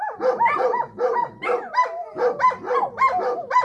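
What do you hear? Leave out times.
A dog's rapid, high-pitched barks and yips run together into wavering, drawn-out cries: a dog learning to howl.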